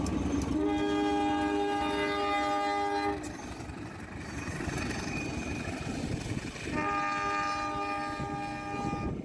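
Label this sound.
train horn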